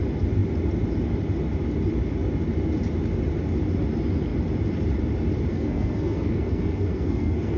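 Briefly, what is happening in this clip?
Steady low rumble inside the cabin of a Boeing 737-900ER taxiing: its CFM56-7B turbofans at low taxi thrust together with the airframe rolling on the taxiway.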